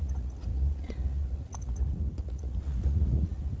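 Wind buffeting the microphone, a steady low rumble, with a few faint small clicks.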